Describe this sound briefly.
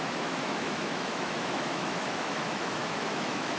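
Rushing whitewater of the Niagara River rapids below the gorge trail, a steady, unbroken wash of water noise.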